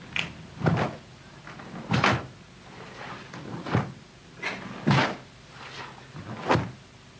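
Sharp snaps of a karate gi and thuds of footwork on a studio floor as kata strikes and stances are performed: about nine irregularly spaced hits, a few with a heavier low thud.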